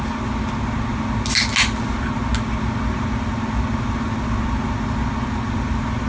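Two quick crisp crunches about a fifth of a second apart, a young Savannah monitor's jaws biting down on a superworm, over a steady low hum.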